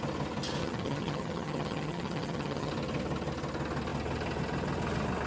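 Tractor engine running steadily at a fast, even beat.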